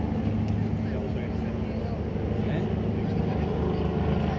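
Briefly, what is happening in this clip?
Steady hum of motor-vehicle engines, with indistinct voices of people talking.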